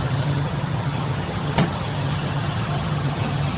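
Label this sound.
car engine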